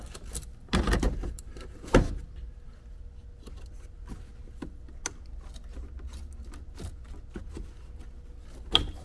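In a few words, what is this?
hand tools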